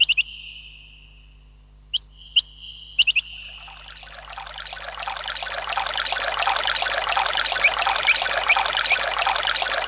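Small bird chirping a few short rising notes with a held whistle. From about three and a half seconds in, the babble of a rocky forest stream fades in and keeps running, with four more quick chirps over it near the end.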